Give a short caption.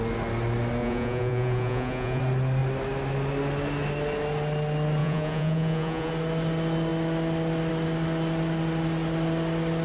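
Fire truck engine running at high revs to drive the pump for its roof water cannon.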